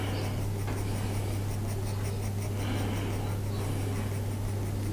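Graphite pencil shading on drawing paper: faint scratchy strokes that come and go, over a steady low electrical hum. A light tap near the end.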